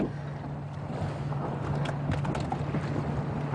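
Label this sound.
boat engine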